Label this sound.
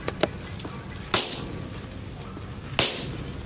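sledgehammer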